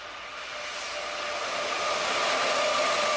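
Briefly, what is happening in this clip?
A Class 66/77 diesel freight locomotive, with its EMD two-stroke engine, approaches and grows steadily louder.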